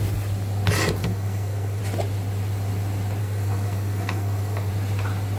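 A steady low hum, with a single clatter about half a second in and a few light ticks after.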